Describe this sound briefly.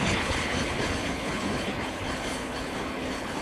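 Wagons of a high-speed container freight train rolling past.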